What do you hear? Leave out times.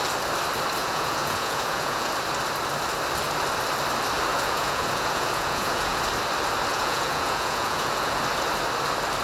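Rain pouring down steadily, an even hiss without breaks.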